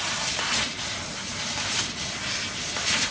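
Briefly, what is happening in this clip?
500 W fiber laser cutting machine cutting 2 mm sheet metal: a continuous hiss from the assist-gas jet at the cutting nozzle.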